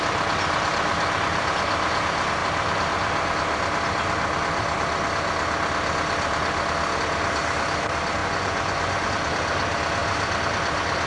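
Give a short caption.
Diesel engines of wheel tractor-scrapers running steadily as they move and cut earth, a constant drone with no change in pitch or level.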